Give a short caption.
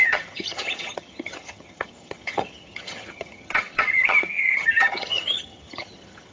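Birds chirping and singing throughout, with short calls and quick up- and down-sweeping whistles.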